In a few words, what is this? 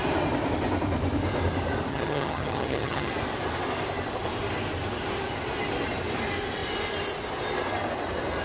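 freight train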